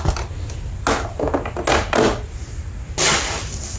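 Hard plastic CGC comic slabs being handled and set down on a stack: a few sharp clacks about a second and two seconds in, the last two loudest, then a brief rustle near the end.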